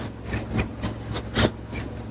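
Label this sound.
clicking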